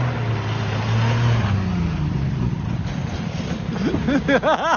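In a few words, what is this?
truck engine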